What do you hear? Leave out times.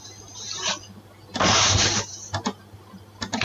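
Scattered single clicks from a computer keyboard and mouse.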